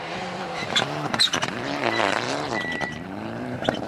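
Mitsubishi Lancer Evolution rally car's engine at full effort on a gravel stage, its revs climbing and dropping several times through gear changes, with a few sharp cracks over it.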